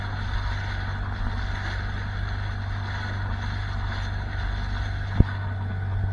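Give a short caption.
Small motorboat's engine running steadily while under way over choppy water, with a constant drone and the rush of water.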